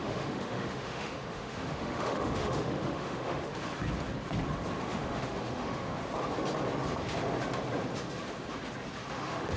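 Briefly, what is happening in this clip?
Bowling alley din: bowling balls rolling down the lanes in a continuous rumble.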